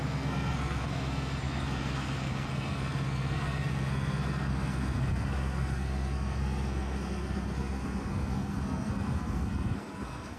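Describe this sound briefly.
2020 Ford F-350 Super Duty's engine idling steadily with the hood open.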